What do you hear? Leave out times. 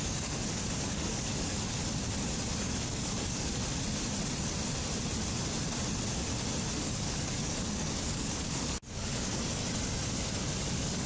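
Steady rush of a mountain stream cascading over rocks in a small waterfall.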